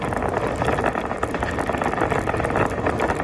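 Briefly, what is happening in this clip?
Metal shopping cart rolling over road pavement, its wheels and basket rattling steadily.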